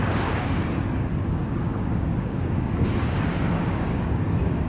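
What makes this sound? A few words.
waves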